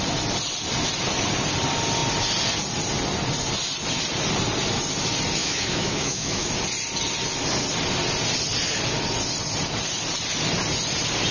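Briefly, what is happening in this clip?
A loud, steady hiss, like rushing air or spray.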